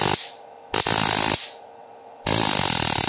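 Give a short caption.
Spark gap of a small quenched-spark-gap transmitter firing on a 30 kV supply: five bursts of rapid crackling sparkovers.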